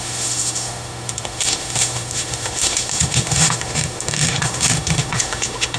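Irregular small clicks and taps of a screwdriver and small metal parts being handled on a Carter YFA carburetor during reassembly. The clicks are sparse at first and come thicker and louder from about two seconds in.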